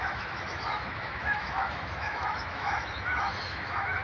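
Dogs barking and yipping: a scattered string of short calls over a steady background hiss.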